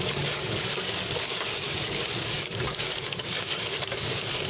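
Heavy wind-driven rain pelting a vehicle's windshield and body, a loud, steady rush of rain and wind with a flurry of sharp ticks of impacts on the vehicle about three seconds in.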